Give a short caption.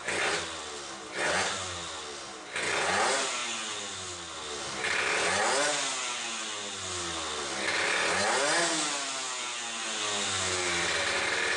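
Piaggio Zip SP scooter's tuned two-stroke engine with an expansion-chamber exhaust, revved on the stand.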